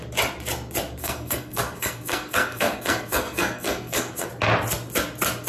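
A deck of tarot cards being shuffled by hand: a quick, even run of soft card slaps, about four a second, with one louder slap near the end.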